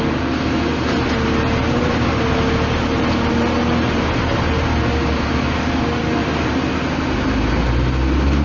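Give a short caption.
Caterpillar 336F excavator's Cat C9.3 diesel engine running steadily under working load, with a steady hum whose pitch wavers slightly as the long-reach demolition arm is worked.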